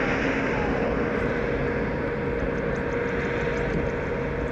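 Airbus A380's four jet engines at taxi power: a steady rumble and hiss with a faint steady hum. A single short knock sounds about four seconds in.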